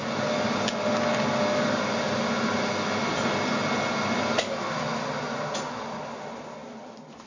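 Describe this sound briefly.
Milling machine spindle running with a drill bit boring into an aluminium part held in a vise.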